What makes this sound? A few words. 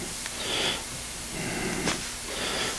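breathing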